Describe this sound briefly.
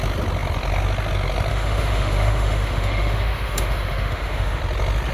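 Belarus 825 tractor's diesel engine running steadily under load as it pulls a disc plough through the soil.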